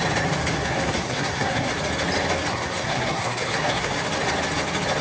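Gear-cutting machine running steadily, its cutter cutting the teeth of a cast iron gear with a fast, even rattle.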